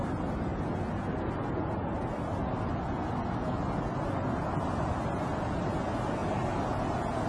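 Snowstorm wind blowing steadily around a tent, a deep, unbroken rushing noise.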